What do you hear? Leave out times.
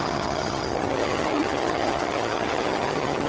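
Heavy salt-harvesting train running on temporary rails.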